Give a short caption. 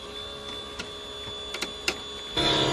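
Electric chain hoist motor whirring steadily with a few clicks.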